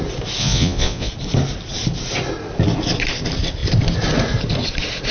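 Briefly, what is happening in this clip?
Cardboard accordion-bellows strip being folded over a glued plastic-film strip and pressed down by hand on a wooden table.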